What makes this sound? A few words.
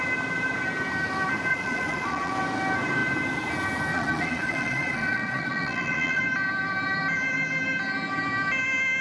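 siren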